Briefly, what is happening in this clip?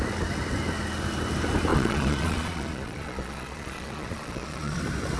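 Motorcycle engine running steadily while riding, heard from on the bike, with road and wind noise.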